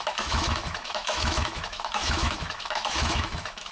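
Mercury 3.5 hp four-stroke single-cylinder outboard being cranked over by its pull-start recoil rope, several pulls in a row, with the spark plug out for a compression test. The rope rasps out and the engine turns over without firing, with uneven low thumps from each compression stroke.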